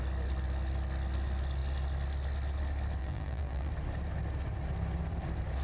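1928 Isotta Fraschini Tipo 8A's big straight-eight engine and road noise while the car is being driven, a steady low drone with no change in pitch.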